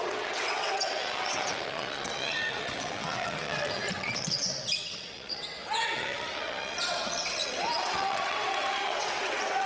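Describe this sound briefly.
Basketball game sound in a large, echoing gymnasium: a ball bouncing on the hardwood court among indistinct voices of players and spectators.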